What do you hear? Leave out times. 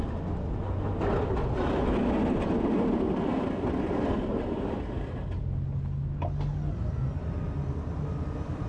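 Chevy 3500HD pickup running steadily as it pushes snow with a Boss DXT V-plow: a continuous low engine and tyre rumble.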